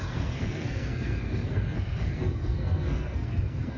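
Double-stack intermodal freight train's well cars rolling past, a steady low rumble of steel wheels on rail.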